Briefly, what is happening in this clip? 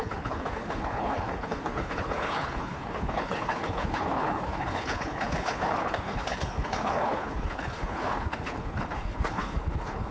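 Steady rumble and wind noise of a car driving at speed, heard from inside the moving car, with a handful of sharp knocks spread through it.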